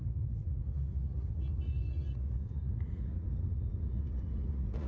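Steady low rumble of a moving road vehicle heard from inside it, with a brief high-pitched tone about two seconds in.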